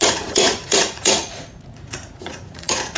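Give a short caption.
Claw hammer tapping a socket wrench handle to break loose an outboard motor's flywheel nut.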